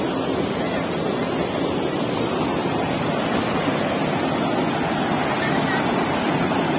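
Mountain river rushing over rocks and shallow rapids, a steady rush of water.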